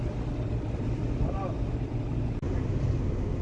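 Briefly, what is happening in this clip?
A FlixBus coach's diesel engine running with a low drone.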